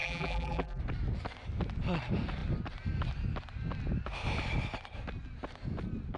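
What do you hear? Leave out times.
A runner's footfalls striking a paved path at a steady running pace, with the camera jostling along, and heavy breathing.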